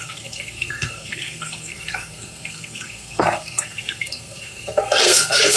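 Water running and splashing from a kitchen tap, starting about five seconds in. Before that there are a few light clicks and one sharp knock.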